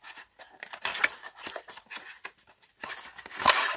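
Cardboard and paper packaging handled by hand: rustling and scraping in uneven bursts, with a louder scrape about a second in and the loudest one near the end.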